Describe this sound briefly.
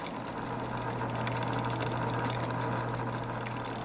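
Vintage Doll & Co tin-plate beer-drinker steam toy accessory running off a belt drive: a steady mechanical whir with a low hum and rapid, even light ticking from its pulleys and linkage.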